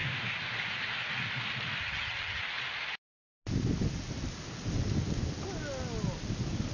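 A steady downpour of rain on an old film soundtrack, cut off abruptly about two and a half seconds in. After a brief gap, a hailstorm comes in on a handheld camera's microphone: a steady hiss of falling hail and rain with low, irregular rumbling underneath.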